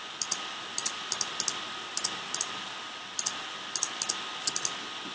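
Clicks of a computer mouse and keyboard: short, sharp clicks at irregular intervals, often in quick pairs, over a low steady hiss.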